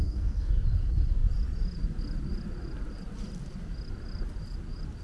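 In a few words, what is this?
wind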